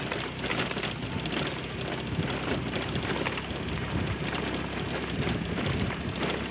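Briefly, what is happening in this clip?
Loud, steady rushing noise with crackling and rumble, as of wind buffeting the microphone while moving.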